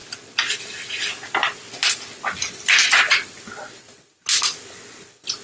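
Paper crackling and rustling as a picture-book page is turned by hand: a string of short, crisp crackles, loudest about halfway through.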